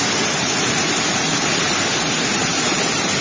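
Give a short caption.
Steady rushing of a waterfall swollen by a thunderstorm downpour. It is heavier.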